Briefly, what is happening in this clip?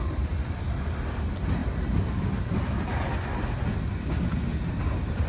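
Freight cars rolling past on the rails: a steady low rumble of wheels with clicking over the rail joints.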